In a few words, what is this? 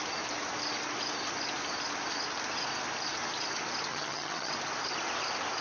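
insect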